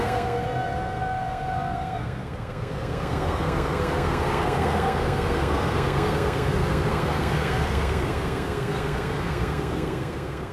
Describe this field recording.
On the railroad crossing, The train runs through, Traffic sound, Zoom H2n MS+XY